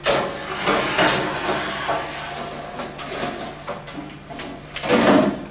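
Metal outer cover of a tower PC case being slid on over the chassis: a scraping, rattling slide that starts suddenly, with a louder scrape-and-knock about four and a half seconds in as the cover goes home.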